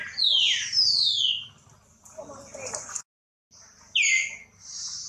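High-pitched animal calls, each sliding quickly down in pitch: three in the first second and a half and two more near the end, with a softer, lower call in between.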